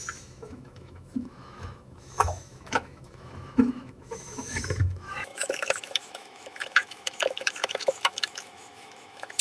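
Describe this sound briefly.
Hands working a front-loading washer's rubber door seal into place: scattered small clicks, taps and rubbing as the rubber is pushed and popped onto the metal lip, with a faint steady hum behind.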